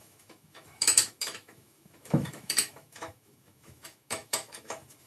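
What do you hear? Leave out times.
Metal clinks and knocks of a wrench tightening the headstock's hold-down bolts on a small metal lathe, coming as irregular sharp clicks with a few louder strikes.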